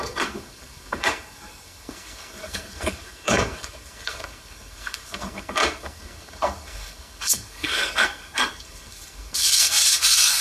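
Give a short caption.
Scattered clicks and knocks of objects being handled and set down on a wooden workbench, with rubbing in between.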